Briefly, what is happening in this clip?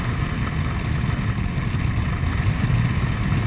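Honda Forza 125 scooter's single-cylinder four-stroke engine running while riding along at a steady pace, mixed with a low rush of wind and road noise. The sound stays even throughout, with small swells in loudness.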